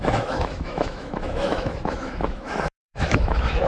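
Running footsteps on a paved road with the jostling of a handheld camera. The sound cuts out completely for a split second about three seconds in.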